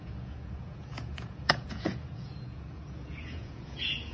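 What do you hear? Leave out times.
Several sharp plastic clicks and knocks.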